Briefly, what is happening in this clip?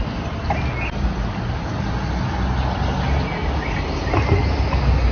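Outdoor street ambience: a steady low rumble with a few short, high bird chirps scattered through it.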